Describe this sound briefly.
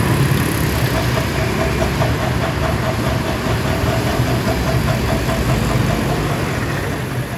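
Engine running steadily with a low rumble.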